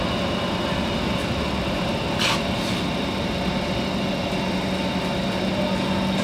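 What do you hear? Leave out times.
SMRT C151 train coming to a stop at a platform.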